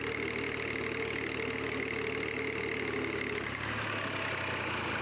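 Old tractor engine running steadily close up, with an even mechanical hum; its note drops and changes about four seconds in as the engine slows.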